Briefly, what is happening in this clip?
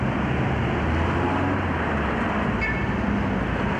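Street traffic noise: a steady rumble of cars and other vehicles.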